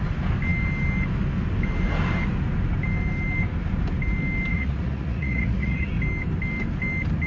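Vehicle reversing beeper sounding one steady high tone, at first in half-second beeps about once a second, then about five seconds in switching to short quick beeps about three a second. The quickening is typical of a parking sensor closing on an obstacle. Low, steady engine and road rumble runs underneath.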